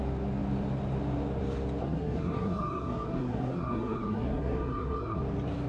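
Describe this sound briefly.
Loader engine running steadily under working load while scraping manure slop down a concrete barn alley.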